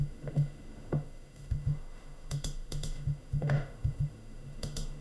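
Computer keyboard being typed on in short irregular clicks and taps, over a faint steady low hum.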